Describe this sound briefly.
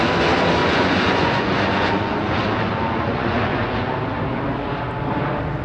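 Boeing 737 MAX 8's CFM LEAP-1B turbofan engines at climb power as the airliner climbs out and passes overhead.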